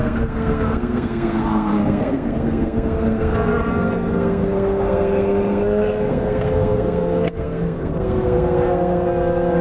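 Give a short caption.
Yamaha XJ6 inline-four motorcycle engine heard from the rider's seat at cruising speed, its pitch rising, falling and stepping with throttle and gear changes. Heavy wind rumble on the microphone underneath.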